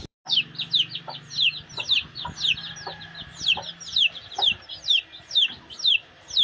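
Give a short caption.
Domestic chicks peeping continuously.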